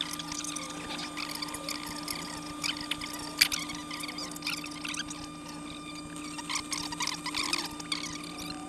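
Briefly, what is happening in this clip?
Water-cooled grinding wheel running with a steady motor hum, while a chisel held in a jig grinds against the wet stone, giving irregular short scrapes and chirps as it is slid back and forth across the wheel.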